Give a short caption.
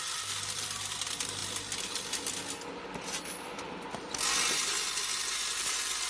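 Steel screws rattling and clattering continuously on the vibrating feed trays of a screw-weighing packing machine, under a low hum.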